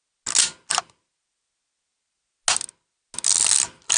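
Yashica Electro 35 rangefinder camera being worked by hand: two sharp mechanical clicks about half a second in and another near three seconds, then a half-second rasp of the film advance lever being wound on, with a shorter click-rasp just after it.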